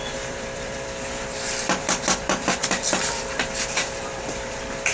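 A dog eating from a bowl: after a quiet start, a quick run of about eight sharp chewing clicks and clinks begins a little under two seconds in, followed by a few scattered ones.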